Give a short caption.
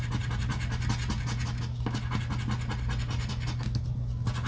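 A scratch-off lottery ticket being scratched with a round plastic scratcher: quick, continuous rasping strokes.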